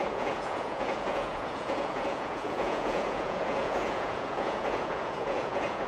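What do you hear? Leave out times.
JR Freight container train passing at speed, its wagons' wheels running over the rails in a steady, loud clatter.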